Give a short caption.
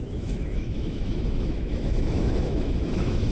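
Wind buffeting the microphone of a pole-held camera in a paraglider's airflow.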